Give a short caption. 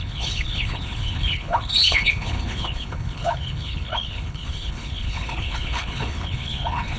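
Duckling peeping continuously.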